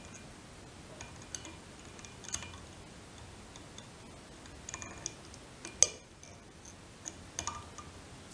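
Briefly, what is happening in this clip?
Light metal clicks and ticks from a whip-finish tool winding thread around the head of a fly in a tying vise to tie off.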